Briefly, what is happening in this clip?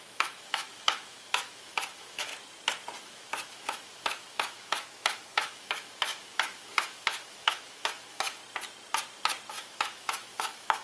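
Stick of chalk tapped again and again on a chalkboard, dotting in stars.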